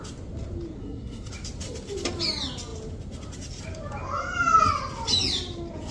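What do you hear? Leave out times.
Birds calling: a few short whistled calls that rise and fall in pitch.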